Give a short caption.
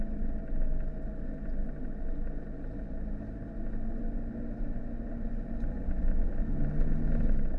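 Inside the cab of a 1995 Mitsubishi Delica's 2.8-litre turbo-diesel van driving along an unpaved lane: a steady low engine drone and road rumble.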